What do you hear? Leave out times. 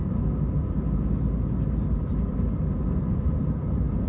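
Airbus A320 jet engines at takeoff thrust, heard from inside the cabin during the takeoff roll: a loud, steady rumble with faint steady whines on top.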